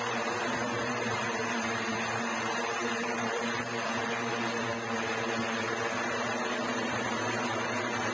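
SkyDrive SD-03 flying car's electric propellers, mounted in contra-rotating pairs, running in a steady hover: an even droning hum with several held tones over a broad rush of air.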